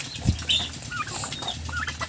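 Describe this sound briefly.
Chickens and turkeys feeding together at a trough, with many short high peeps and clucks overlapping throughout and a steady low hum underneath.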